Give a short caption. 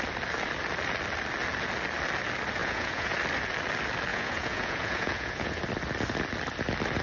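Steady water ambience: an even hiss full of fine crackling and pattering, with no clear rhythm.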